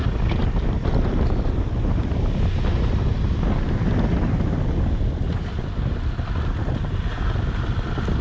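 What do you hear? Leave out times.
Single-cylinder adventure motorcycle running under way, with wind rushing over the microphone.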